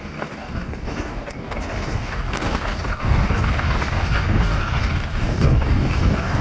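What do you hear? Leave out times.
Mountain bike riding down a dirt trail: wind buffeting the microphone, tyres on loose dirt and the bike rattling over bumps, with many small knocks throughout.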